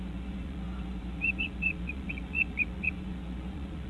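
A bird gives a quick series of about eight short, high chirps lasting under two seconds, faint over a steady low hum.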